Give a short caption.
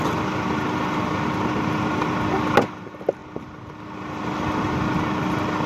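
Axe splitting firewood blocks on a chopping stump.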